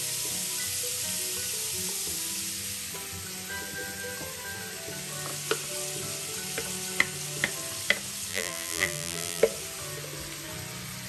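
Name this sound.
frying food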